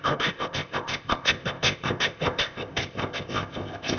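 Jack plane taking quick cross-grain strokes on a glued-up hardwood panel, several rasping cuts a second in a steady rhythm. This is roughing the panel down toward its thickness gauge line.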